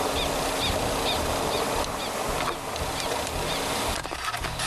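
Prairie dog alarm calls: short rising-and-falling chirps repeated about twice a second over wind noise, stopping a little past halfway. A sharp click comes about two and a half seconds in, and a few knocks near the end.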